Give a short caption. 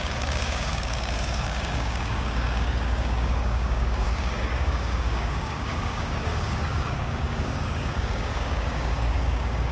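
Heavy diesel engine of a piece of antique heavy equipment running steadily.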